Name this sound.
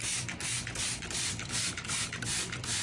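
spray bottle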